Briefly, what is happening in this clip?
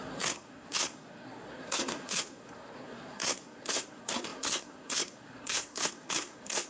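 Smith Corona Coronet Super 12 electric typewriter typing.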